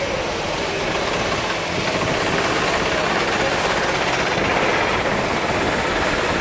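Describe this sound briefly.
Several Sodi RT8 rental karts running on a wet track, their engines rising and falling as they pass, with tyres hissing on the wet asphalt.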